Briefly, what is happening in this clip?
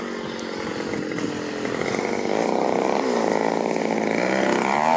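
Gasoline engine of a Hangar 9 Cap 232 80-inch RC aerobatic plane in flight.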